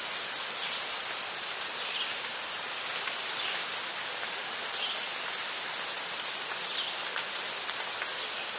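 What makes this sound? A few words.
insect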